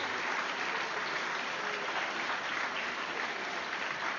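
A hall full of schoolchildren applauding with steady, even clapping.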